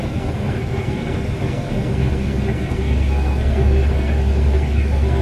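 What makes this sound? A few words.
rumble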